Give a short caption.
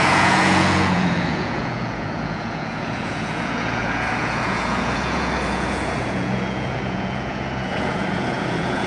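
Vintage lorries' engines passing one after another in a convoy.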